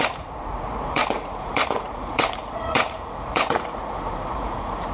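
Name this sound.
airsoft pistol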